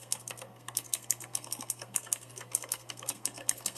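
Razer Green clicky mechanical key switches in a keyboard box's sample window being pressed rapidly by fingers: a fast, uneven run of sharp key clicks, several a second, a click like that of Cherry MX Blue switches.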